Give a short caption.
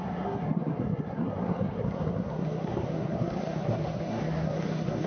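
Engine of a Glen-L Barrelback wooden runabout running at speed, with the hiss of water off the hull. It grows louder as the boat nears.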